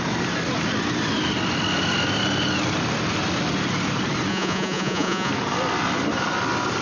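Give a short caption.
A procession of motorcycles riding slowly past, their engines running.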